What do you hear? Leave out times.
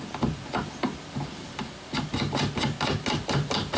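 Fishfinder display mount being adjusted and tightened by hand.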